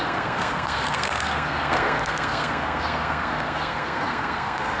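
Steady outdoor background hiss with faint, short bird chirps repeating throughout, and two sharp clicks about a second in.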